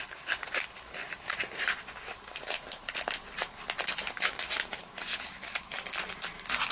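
Origami paper crinkling and rustling in many small, irregular clicks as fingers pinch a flap, tuck it into a pocket and press the folded model flat.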